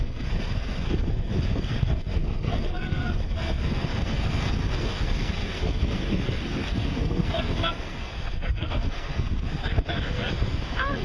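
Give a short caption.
Wind buffeting the microphone over the steady wash of small ocean waves breaking and running up the beach. The noise is loud and heaviest in the low end.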